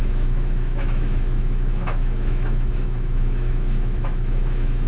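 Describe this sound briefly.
GE Spacemaker DSKS333E clothes dryer tumbling a load: a steady low hum from the motor and drum, partly picked up through a contact mic on the front panel. Irregular metallic clicks and scrapes come through it from a jeans button and zipper hitting the drum.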